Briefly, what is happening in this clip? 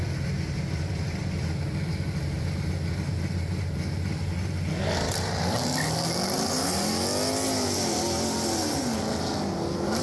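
Ram pickup's engine running at a low rumble on the drag strip.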